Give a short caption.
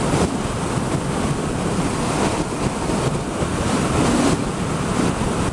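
Wind rushing and buffeting over the microphone of a Yamaha XSR700 motorcycle cruising at dual-carriageway speed, a steady loud rush that swells and dips, with road noise beneath.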